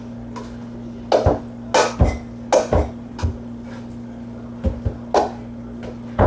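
Kitchen utensils and dishes knocking and clinking at the counter: about ten sharp knocks in irregular clusters, over a low steady hum.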